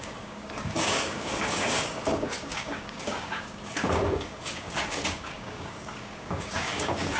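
A Scottish terrier puppy playing with a green chew toy on a hardwood floor: irregular scrabbling and knocks of claws and toy on the wood, with brief puppy sounds.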